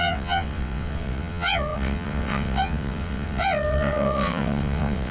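Small dog giving a series of short, high yelps that rise and drop in pitch, about six in all; the one about two-thirds of the way in is drawn out into a long, slowly falling howl.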